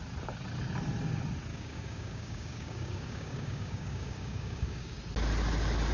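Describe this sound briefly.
Toyota Land Cruiser Prado driving slowly away over a gravel track, its engine and tyres running low and steady.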